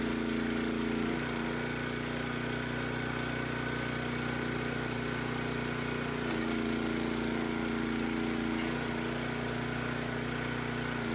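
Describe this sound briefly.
Small gas engine of a Champion 37-ton hydraulic tire doubling machine running steadily.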